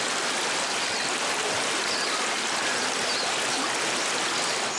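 Steady, even rush of running creek water. About four and a half seconds in it gives way to a thin, high, steady insect trill.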